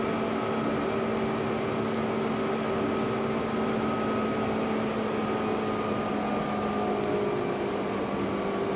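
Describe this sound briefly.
Running noise inside a Meitetsu 6000 series electric train car: a steady rumble of wheels on rail with a motor and gear whine that slowly falls in pitch as the train eases its speed.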